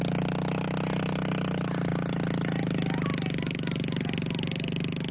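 A small engine running steadily at a constant speed, with an even, unchanging pitch.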